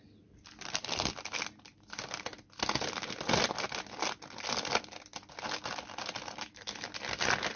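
Clear plastic bag crinkling and rustling as plastic model-kit sprues are handled, starting about half a second in and going on in quick, irregular crackles.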